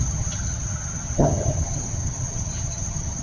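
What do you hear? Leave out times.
Steady high-pitched chorus of crickets.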